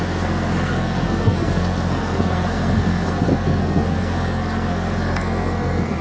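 Open canal tour boat's motor running steadily under way, a constant low hum, with water churning in the wake and wind on the microphone.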